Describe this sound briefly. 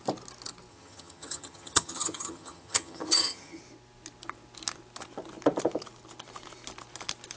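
Scattered light clicks and clinks of small metal parts and a screwdriver being handled while a part is fitted back onto the metal housing of a night vision scope.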